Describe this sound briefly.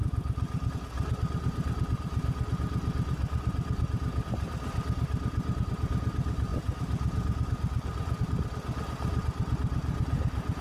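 Suzuki Boulevard C50's 805cc V-twin idling steadily, with an even, rapid pulse of firing strokes.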